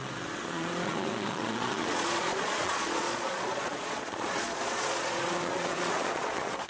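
Lamborghini Urus twin-turbo V8 through a straight-piped valvetronic catback with catless downpipes, accelerating hard through the gears: its pitch climbs, drops at each upshift and climbs again. About six and a half seconds in, the sound changes abruptly to the car launching hard.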